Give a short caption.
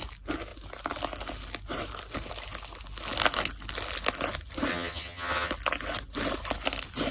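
Fizz slime packed with instant snow being pressed, stretched and folded by hand, giving a dense, rapid, irregular crunchy crackle and fizz.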